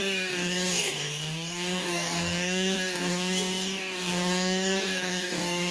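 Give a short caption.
Two-stroke brush cutter running at high throttle.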